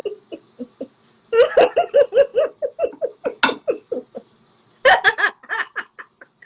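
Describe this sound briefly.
Laughter.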